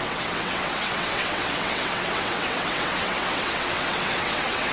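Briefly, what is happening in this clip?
A steady, even hiss with no meows, growls or other cat calls.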